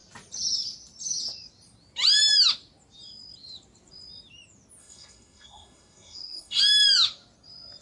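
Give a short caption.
Great kiskadee calling.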